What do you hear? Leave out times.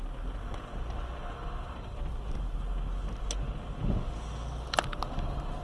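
Car driving on a wet road, heard inside the cabin.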